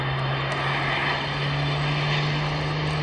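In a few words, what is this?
airliner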